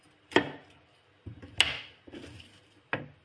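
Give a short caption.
Kitchen knife chopping broccoli on a plastic cutting board.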